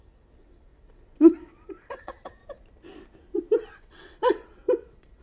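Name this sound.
laughter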